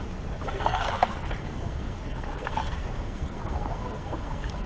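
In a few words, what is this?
waves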